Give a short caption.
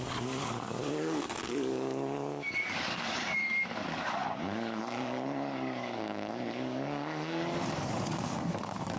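Mitsubishi Lancer Evo IX rally car's turbocharged four-cylinder engine at full stage pace, its pitch climbing and dropping again and again as the driver works through the gears.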